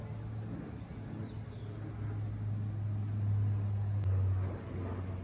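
A low engine rumble with a steady hum swells to a peak about three and a half to four and a half seconds in and then fades, like a motor vehicle passing by.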